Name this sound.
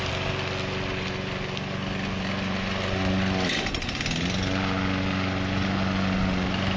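lawn mower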